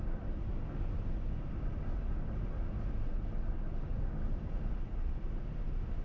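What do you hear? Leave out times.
Steady road and engine noise of a car being driven, heard from inside the cabin.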